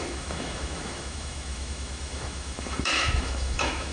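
Pillar drill humming low and steady after drilling a hole through steel, with a sharp metallic click about three seconds in and a fainter one near the end.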